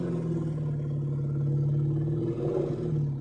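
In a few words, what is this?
elephant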